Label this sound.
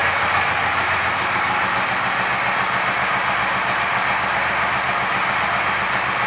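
motorcycle engine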